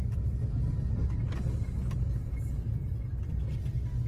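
Four-wheel-drive vehicle driving, a steady low rumble of engine and road noise.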